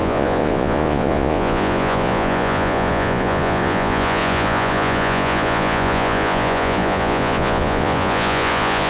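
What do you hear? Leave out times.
Heavy wind rushing over the microphone of an open-cockpit ultralight aircraft in flight, mixed with the engine's noise, surging louder a few times.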